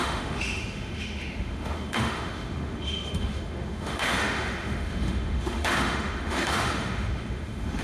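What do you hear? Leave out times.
Squash rally on a glass court.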